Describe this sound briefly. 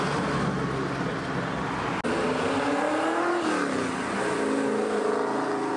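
Cars accelerating along a street one after another, their engines revving up and falling back as they pull away and pass.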